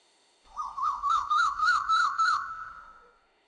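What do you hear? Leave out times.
Bird-like whistled calls.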